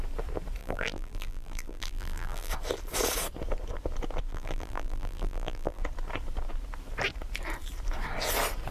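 Close-miked chewing and mouth sounds of someone eating a soft roll cake: many small wet smacks and clicks, with two louder bursts of noise, about three seconds in and again near the end as another bite goes in.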